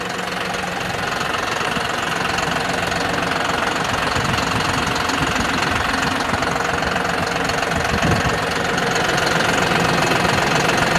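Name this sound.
tractor engine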